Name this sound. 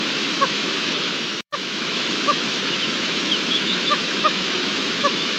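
partridge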